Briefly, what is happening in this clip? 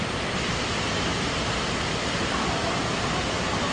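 Loud, steady rushing noise, even and unchanging, with no distinct racket strikes standing out from it.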